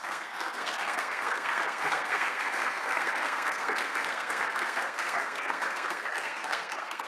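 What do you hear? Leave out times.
Audience applauding.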